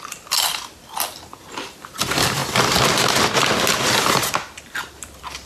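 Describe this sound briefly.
Crisp tortilla chip bitten and crunched close to the microphone, in irregular crunches.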